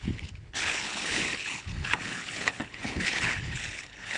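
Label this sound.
plastic bag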